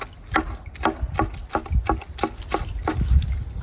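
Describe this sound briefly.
A knife chopping on a wooden cutting board.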